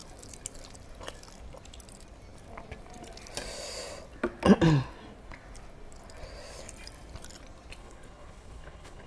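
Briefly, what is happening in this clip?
A person chewing a mouthful of rice and chicken curry, with wet mouth sounds and small clicks scattered through.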